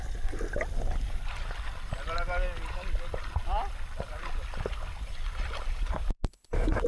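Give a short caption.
A small wooden fishing boat's motor running.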